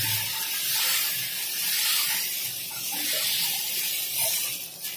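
Dosa batter hissing on a hot nonstick tawa as a ladle spreads it round in a spiral. The hiss is steady, then fades near the end.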